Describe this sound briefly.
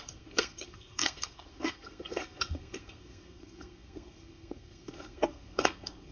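A person chewing a mouthful of food.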